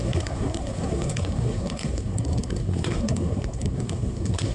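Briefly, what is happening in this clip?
Wood fire in a fireplace crackling and popping.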